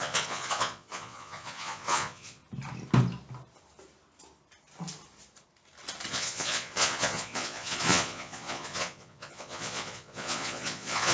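Plastic packaging of a hair-bleach kit being handled: irregular rustling, crinkling and clicking, busiest in the second half.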